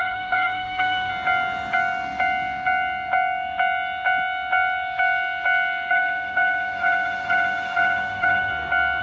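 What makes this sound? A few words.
crossing bell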